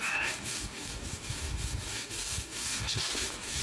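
Paint roller with a medium-pile sleeve rolling wet eggshell paint over a concrete pool wall: a rasping rub that comes and goes with each stroke, strongest about three seconds in. A short squeak sounds just after the start.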